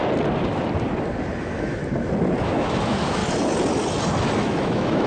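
Strong wind buffeting the microphone: a loud, steady rush with gusty low rumbling.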